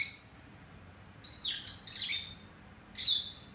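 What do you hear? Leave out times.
Peach-faced lovebirds chirping.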